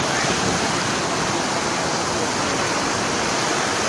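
A river in spate rushing steadily, a constant roar of fast-flowing water.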